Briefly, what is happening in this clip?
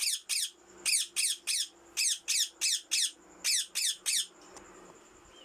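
Caged Alexandrine parakeet calling: a few faint chirps.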